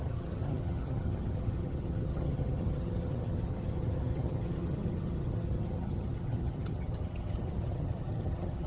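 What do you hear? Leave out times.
Bizon BS Z110 combine harvester running steadily at work, heard from inside its cab: a loud, even rumble of engine and threshing machinery, with a steady whine over it.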